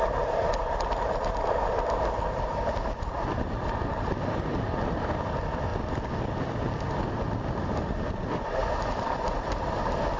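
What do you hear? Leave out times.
Wind noise on a handlebar-mounted camera's microphone, together with road-bike tyres rolling on asphalt during a fast downhill ride, as a steady loud rush.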